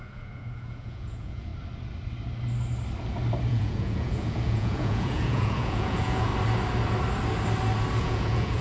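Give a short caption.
Melbourne High Capacity Metro electric train running in along the platform.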